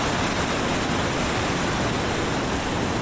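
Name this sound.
ambience noise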